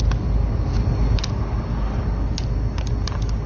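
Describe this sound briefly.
Clear plastic transfer tape crinkling and crackling in irregular sharp clicks as a vinyl decal is rubbed down and the tape is peeled off.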